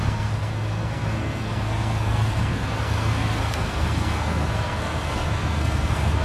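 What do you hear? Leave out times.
Highway HHF truck-mounted pressure digger running: a steady engine drone with hydraulic whine.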